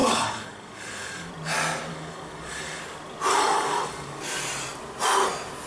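Loaded barbell set down on the floor with a loud knock just after the start, with a hard exhale, followed by heavy breathing in three loud gasps as the lifter recovers from a set of bent-over rows.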